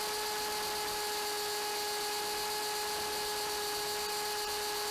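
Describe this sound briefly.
MSH Mini Protos RC helicopter's electric motor and gear train, heard up close from a camera mounted on the helicopter, giving a steady high-pitched whine at an even pitch over a hiss of rotor wash.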